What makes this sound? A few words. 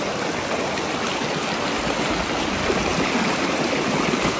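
stream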